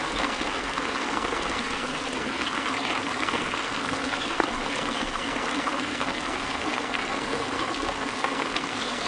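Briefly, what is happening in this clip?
Steady trickling and flowing of a small stream.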